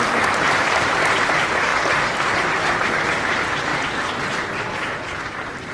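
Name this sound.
audience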